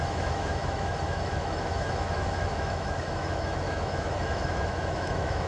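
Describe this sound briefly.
Diesel freight locomotives running slowly past at close range, a steady low engine drone under several steady high-pitched whining tones.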